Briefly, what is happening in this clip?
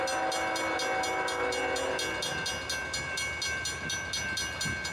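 Freight train diesel locomotive's air horn sounding the grade-crossing signal, long, long, short, long.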